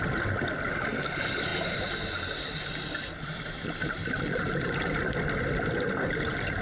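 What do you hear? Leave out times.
Scuba diver's regulator breathing heard underwater.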